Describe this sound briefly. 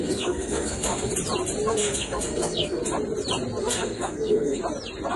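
A group of king pigeons cooing in a wire loft, with low wavering coos throughout. Short, high, falling chirps from other birds are heard over them.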